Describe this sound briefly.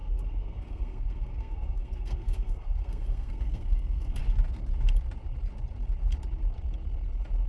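Road noise inside a vehicle's cabin as it drives slowly over a rough gravel road: a steady low rumble of engine and tyres, with scattered clicks and rattles throughout.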